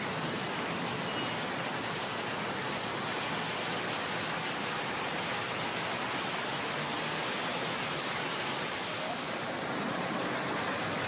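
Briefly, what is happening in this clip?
Steady hiss of traffic on waterlogged streets, with car tyres churning through floodwater and water rushing along the road.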